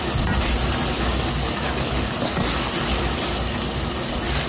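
Onions and ginger sizzling steadily in melted butter in a pot, with a light knock about half a second in.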